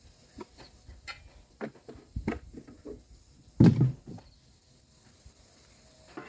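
Scattered knocks and rustles from handling the unstarted sprayer engine and moving about on dry grass. The loudest knock comes about 3.5 seconds in; the engine is silent.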